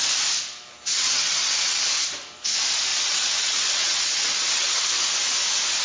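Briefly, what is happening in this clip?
Compressed-air paint spray gun hissing steadily as it sprays etching primer.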